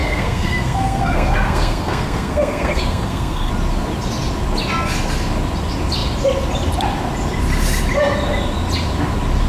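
Outdoor bird ambience: scattered short bird calls and chirps at irregular intervals, with a few sharp clicks over a low background hum.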